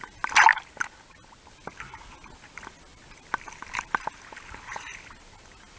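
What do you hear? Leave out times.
Sea water sloshing and splashing around a diver at the surface.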